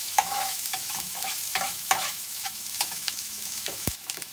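Sliced onions, garlic and green chilli frying in oil in a frying pan, sizzling steadily, just starting to brown, while a spatula stirs them with irregular scrapes and taps against the pan; one sharper knock about four seconds in.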